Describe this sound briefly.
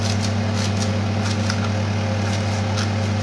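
Kitchen knife chopping fresh parsley on a plastic cutting board.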